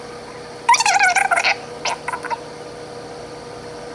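A chair squeaking once, a high wavering squeal about a second in, followed by a few faint ticks.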